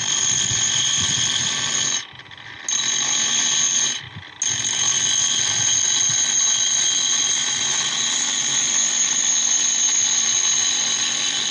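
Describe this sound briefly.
Electric angle grinder with a rubber-backed sanding disc running against a slate surface: a steady, high-pitched whine. It breaks off abruptly several times and comes straight back.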